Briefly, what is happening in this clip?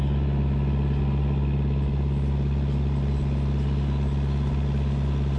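Fishing boat's inboard engine running steadily at one speed while the boat is under way, heard from on deck.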